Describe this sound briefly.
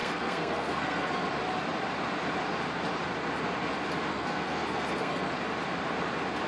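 Steady cabin noise of an Airbus A320 in flight, heard from a window seat by the wing: the jet engines and airflow make an even, unchanging rush.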